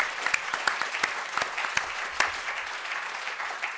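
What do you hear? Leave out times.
Audience applauding.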